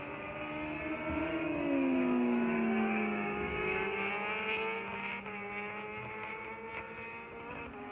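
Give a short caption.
Several motors running at once at different pitches, their whine gliding up and down.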